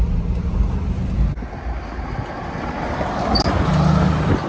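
Chevy truck engine and road noise heard inside the cab, a steady low rumble; after a cut about one and a half seconds in, outdoor traffic noise with a brief high chirp near the middle.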